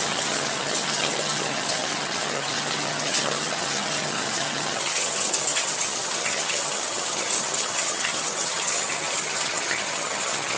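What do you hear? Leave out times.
Squid and squash frying in a wok.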